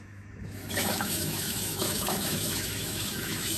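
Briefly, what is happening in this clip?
Kitchen mixer tap running into a stainless steel sink while hands are rinsed under the stream.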